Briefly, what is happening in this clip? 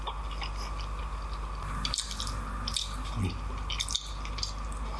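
Close-miked eating: wet chewing and lip smacking, with sticky squelches of fingers pulling apart beef kare-kare (oxtail and tripe in thick sauce). It comes as many short irregular smacks and clicks over a steady low hum.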